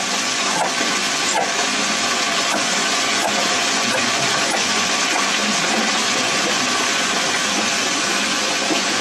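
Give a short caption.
Chopped onion, carrot and garlic sizzling in a steel pot.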